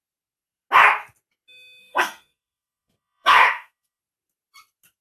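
Teacup Yorkshire terrier barking at a cat on a laptop screen: four short barks about a second and a quarter apart, the third softer than the others.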